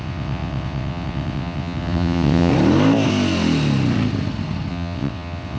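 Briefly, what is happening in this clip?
2016 Yamaha Bolt R-Spec's air-cooled V-twin running in neutral through an Akrapovic exhaust.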